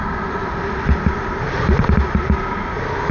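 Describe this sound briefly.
A Raleigh Mustang Elite bicycle and its mounted camera rattling and knocking rapidly and irregularly as they jolt over rough road surface while riding, over a steady road hum.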